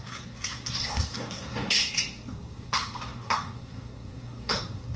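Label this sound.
knocks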